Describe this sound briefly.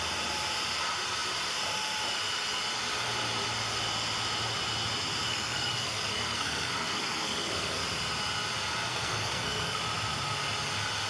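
Electric rotary polisher running steadily with a foam buffing pad on car paint: an even motor whine over a steady rushing noise.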